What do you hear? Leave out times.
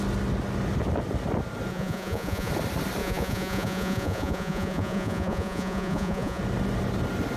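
Ski boat's engine running steadily at towing speed, with wind buffeting the microphone and the rush of water from the wake.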